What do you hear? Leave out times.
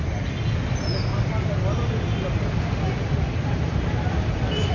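Road traffic at a busy junction.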